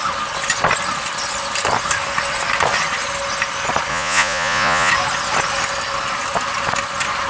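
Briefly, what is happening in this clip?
Irregular clicks and light knocks from a cordless drill and plywood being handled while screws are driven into a plywood stand, over a faint steady hum.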